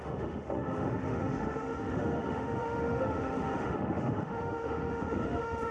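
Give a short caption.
Passenger train running, heard from an open coach window: steady rumble and wheel clatter.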